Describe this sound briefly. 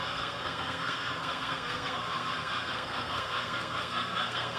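Model train running on the layout's track: a steady rolling rumble with a fast, regular ripple, over a steady low hum.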